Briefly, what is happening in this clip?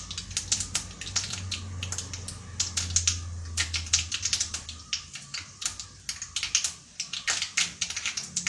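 Mustard seeds frying in hot coconut oil in a small pan, sizzling and spluttering with a rapid, irregular string of sharp pops and crackles: the tempering stage, with the seeds bursting in the oil.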